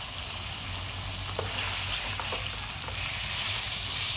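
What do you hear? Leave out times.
Pork cutlets coated in minced lemongrass sizzling as they fry in oil in a small metal pan.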